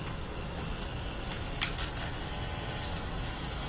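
Low steady hum of a tattoo pen machine running, with one sharp click about one and a half seconds in.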